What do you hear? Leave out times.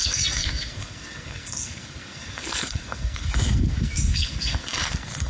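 A paper seed packet crinkling and rustling in a small child's hands, with scattered small clicks and a few low rumbles.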